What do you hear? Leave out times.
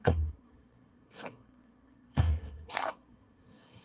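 Five knocks and light clunks of painting supplies being handled and set down on a wooden tabletop, two of them with a heavier thud.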